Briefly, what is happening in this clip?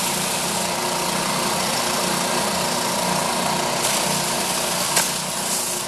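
Scattered light clicks and scrapes of a utility knife trimming thin mylar plastic sheet on a wooden workpiece.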